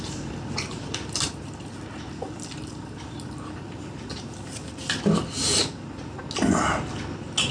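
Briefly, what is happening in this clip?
Close-miked eating sounds of a man eating chicken biryani by hand: wet lip smacks and chewing clicks scattered throughout.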